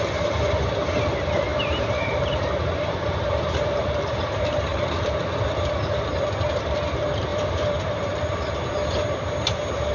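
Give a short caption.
Passenger coaches rolling past on the rails: a steady rumbling wheel noise with a faint ringing tone and a few sharp clicks.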